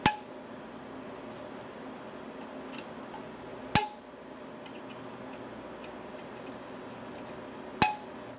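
Torque wrench clicking three times, about four seconds apart, each click with a short metallic ring, as the clamp screws reach the set torque of 8 to 10 inch-pounds. The sound cuts off completely shortly before the end.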